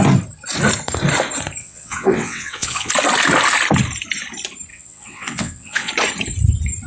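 Water splashing and sloshing at the side of a small boat as a gill net with a snagged patin (river catfish) is hauled up, in irregular bursts, the loudest about two and a half to three and a half seconds in.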